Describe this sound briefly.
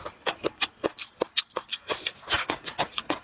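Close-miked chewing.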